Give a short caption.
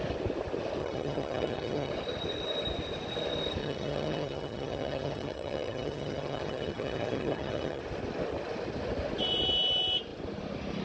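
Steady rumbling rush of wind and road noise while riding a bike.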